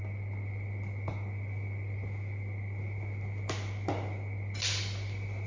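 Knife blade slitting the seal on a cardboard box: a few faint scrapes and ticks, the clearest about three and a half to four and a half seconds in, over a steady low hum.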